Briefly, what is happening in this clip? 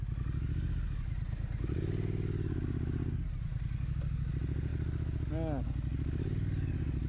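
2019 Triumph Scrambler's parallel-twin engine running while riding a rough dirt track, its pitch rising and falling as the throttle opens and closes.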